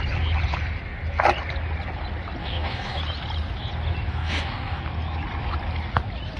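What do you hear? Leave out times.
Water sloshing and splashing during net fishing, with a few short sharp splashes or knocks.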